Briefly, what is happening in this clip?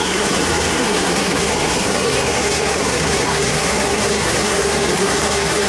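Twin-turbo Ford 428 Windsor V8 on an engine dyno, making a loud full-throttle pull with a high turbo whistle over the exhaust.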